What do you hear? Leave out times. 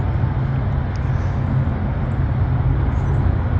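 Low, steady drone of a towboat's diesel engines pushing barges upstream.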